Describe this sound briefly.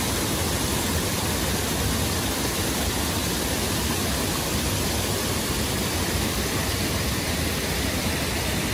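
Tioronda Falls on Fishkill Creek: a steady rush of water pouring over the falls and churning through the whitewater and rapids below.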